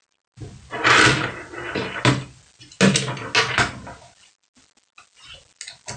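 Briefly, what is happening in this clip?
Plastic K'nex rods and connectors clicking and rattling as a large K'nex model is handled and turned around, with sharp knocks as it touches the wooden tabletop.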